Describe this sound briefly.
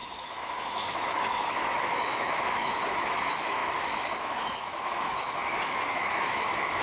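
Tokaido Shinkansen bullet trains passing at speed on an elevated track.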